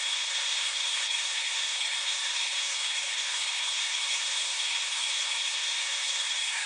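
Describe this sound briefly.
Metal lathe taking a facing cut: the cutting tool scraping across the face of a spinning metal workpiece, a steady hiss with a high steady whine.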